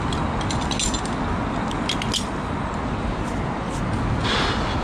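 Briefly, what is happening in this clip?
Metal carabiners of a climbing safety lanyard clicking and clinking now and then as they are unclipped and clipped onto a tall ship's rigging, over a steady outdoor background noise.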